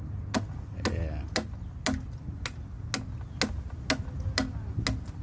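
Hand adze chopping into breadfruit wood, steady rhythmic strikes about two a second as chips are carved off the timber, over a low background rumble.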